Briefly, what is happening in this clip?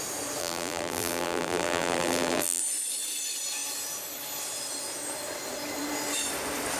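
Loaded multilevel autorack freight cars rolling past close by: a loud, steady rumble of steel wheels on rail with high-pitched wheel squeal that comes and goes.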